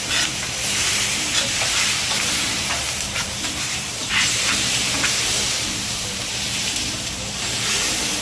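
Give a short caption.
Diced potatoes and green peppers sizzling on a Blackstone 22-inch flat-top griddle, with a spatula scraping and tapping on the steel plate as the potatoes are stirred and pushed to one side.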